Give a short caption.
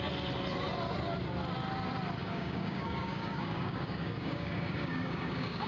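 Many motorcycle and motor-rickshaw engines running steadily as a column of them passes close by, with people's voices calling out over the engine noise.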